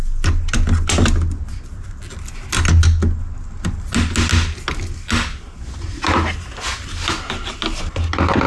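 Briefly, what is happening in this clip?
Channel-lock pliers working a hose clamp off a plastic intercooler pipe: irregular metal clicks and dull knocks as the pliers grip, slip and tap against the clamp and pipe.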